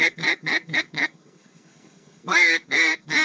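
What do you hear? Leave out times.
Duck quacks in loud sequences.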